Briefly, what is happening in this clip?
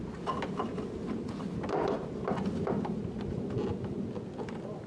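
Distributor cap being unclipped and lifted off a Porsche 911SC engine: scattered sharp clicks and knocks of plastic and metal being handled.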